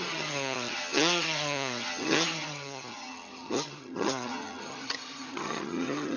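Motocross dirt bike engine being revved in quick throttle blips, about six times, each rev jumping up sharply and then dropping back slowly toward idle.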